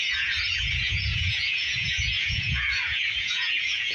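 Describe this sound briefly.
Dense evening chorus of many birds chirping and twittering together, with repeated short downward-sliding calls standing out.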